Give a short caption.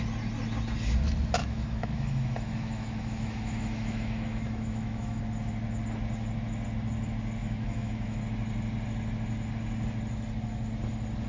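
Chevrolet Suburban's 5.3-litre V8 idling steadily, heard from inside the cab.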